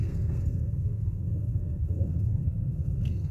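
Steady low rumble of a car driving at low speed, heard from inside the cabin: engine and road noise.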